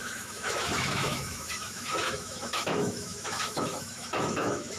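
Hand-held shower sprayer running as a bulldog is rinsed in a stainless-steel grooming tub, with several irregular louder splashes over a steady background hum.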